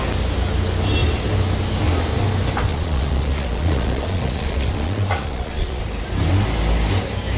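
Low, steady rumble of street traffic, with a few faint clicks.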